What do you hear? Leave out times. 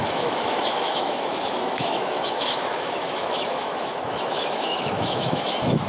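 Small birds chirping again and again over a steady low outdoor rumble.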